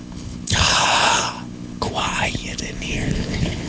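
A man whispering close to a headset microphone: a loud breathy sound about a second in, then quieter whispered sounds, over a steady low hum.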